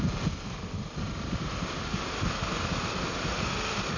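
Electric buffing-wheel motor running with a gyroscope rotor held against the spinning wheel, friction-driving the gyroscope up to high speed. A steady whir, with a brief louder moment about half a second in.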